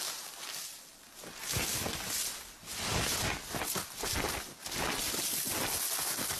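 A hawk scrabbling in gravelly soil and beating its wings as it digs into an iguana burrow: a run of irregular scuffs, crunches and thumps, sparse at first and busier from about one and a half seconds in.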